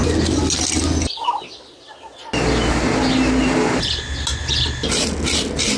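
Outdoor garden ambience with birds chirping, broken by a short gap of near silence about a second in.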